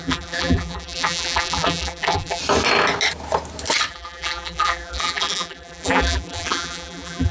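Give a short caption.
A small black plastic USB volume dial being taken apart: irregular clicks, taps and knocks of the plastic housing halves, a screwdriver and small screws on a wooden workbench, with a few short scraping stretches.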